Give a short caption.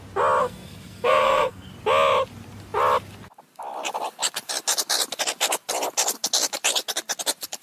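Meerkat calls.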